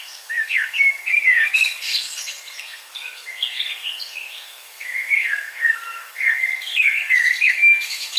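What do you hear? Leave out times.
Small birds chirping in three long bouts of quick, high calls, with quieter stretches between them.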